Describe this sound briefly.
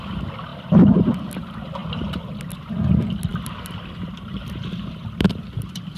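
Muffled underwater sound picked up by a submerged camera: a steady low rumble of moving water, with about seven short louder surges of swirling water and thumps scattered through it.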